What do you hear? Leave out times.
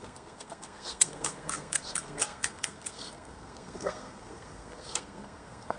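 Crisp pani puri shells being cracked open and crunched: scattered short, sharp crackles and clicks that come in several clusters, with faint chewing between them.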